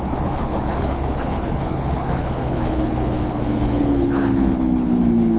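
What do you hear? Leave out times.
Motorcycle riding in traffic, its engine and the wind rumbling at the microphone.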